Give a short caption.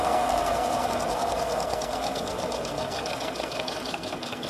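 Homemade lapidary sanding and polishing machine coasting down after being switched off: its motor whine falls slowly in pitch and the running sound fades, with a fine rhythmic ticking from the spinning wheel.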